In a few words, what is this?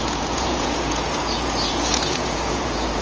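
chirping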